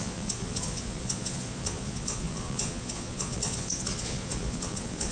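A pen writing on a sheet of paper: faint, irregular light taps and clicks, a few each second, as the symbols of an equation are written out.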